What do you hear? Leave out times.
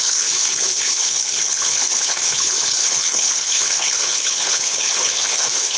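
Bathtub spout running full, water splashing into the tub and down the drain as a steady rush.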